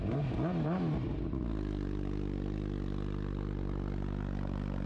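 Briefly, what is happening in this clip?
A 2022 Suzuki Hayabusa's 1340 cc inline-four idles steadily through a Brock's Performance aftermarket exhaust.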